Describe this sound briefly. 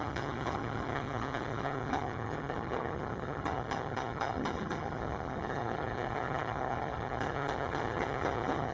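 A hydraulic breaker on an excavator pounding rock, a dense clatter of sharp knocks over the steady running of heavy diesel excavator engines.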